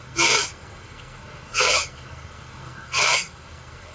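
Three sharp, forceful exhalations through the nose, about a second and a half apart: kapalbhati breathing strokes, done as exhalation only with the belly held still.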